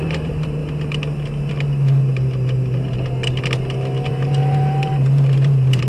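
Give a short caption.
Ford Sierra RS Cosworth's turbocharged 2.0-litre four-cylinder engine, heard from inside the cabin, revving hard and dropping back again and again as it pulls through the gears and lifts for corners.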